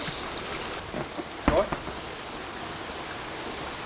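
Steady rushing of water flowing in a shallow rocky creek. A knock and a short vocal sound come about one and a half seconds in.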